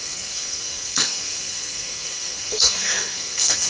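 Two short, sharp clicks about a second and a half apart, the second louder, with one or two softer clicks near the end, over a quiet background.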